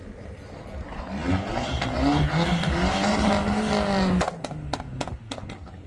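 Car engine revving up, held briefly, then cut off abruptly, followed by a quick run of about six sharp pops.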